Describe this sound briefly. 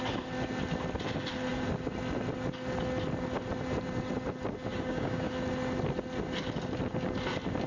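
A fishing boat's machinery running with a steady hum, while the net bag of fish is hoisted over the deck, with wind buffeting the microphone and small knocks and clatter of work on deck.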